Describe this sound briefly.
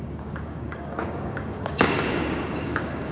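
Table tennis rally.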